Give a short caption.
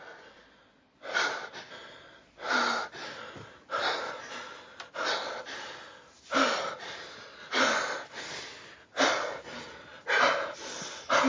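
A woman breathing heavily and gasping in a steady rhythm, with some breaths voiced.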